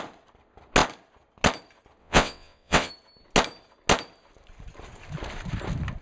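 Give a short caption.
Rapid handgun fire in a practical shooting stage: about forty shots, mostly in quick pairs.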